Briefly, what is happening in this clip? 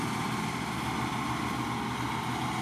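New Holland Clayson 8070 combine harvester running steadily under load while cutting and threshing winter barley: its diesel engine drones evenly together with the whirr of the header and threshing machinery.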